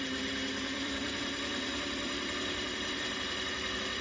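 Sun 504 distributor tester running with a Lucas D2A4 distributor spinning in it on the test bench: a steady mechanical hum with a few held tones.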